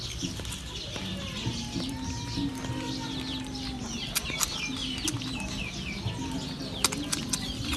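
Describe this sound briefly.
Chickens: young chicks peeping in many short, high, falling chirps, over lower, longer clucking calls, with scattered small clicks.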